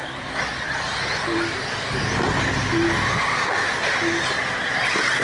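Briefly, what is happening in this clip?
1/8-scale electric RC off-road buggies racing on a dirt track: the motors give a steady high whine, broken by a few sharp knocks.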